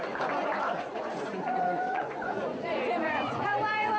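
Crowd chatter: many people talking over one another, with a few voices raised above the rest near the end.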